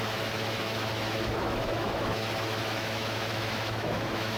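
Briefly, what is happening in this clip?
2017 AutoGyro MTOsport gyroplane in cruise flight: its engine and pusher propeller running at a steady pitch.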